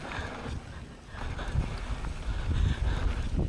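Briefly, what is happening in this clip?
Wind buffeting an action camera's microphone on a moving bicycle: a rough, uneven low rumble that swells and dips.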